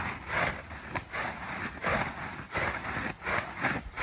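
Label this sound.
tarp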